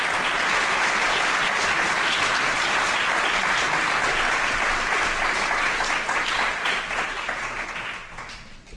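Lecture audience applauding, dying down over the last couple of seconds before the sound cuts off abruptly.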